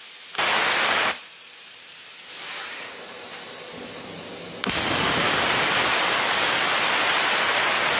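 Multipro Cut 120 GTY plasma cutter torch cutting sheet steel: a short burst of loud arc hiss about half a second in, then a quieter air hiss from the torch, then the arc strikes suddenly about four and a half seconds in and cuts with a loud, steady hiss.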